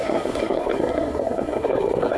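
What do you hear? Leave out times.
Bicycle riding fast downhill over a dirt trail: a steady rush of wind on the microphone and tyre rumble, with frequent rattles and knocks from the bike over bumps.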